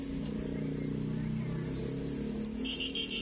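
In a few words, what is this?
vehicle engine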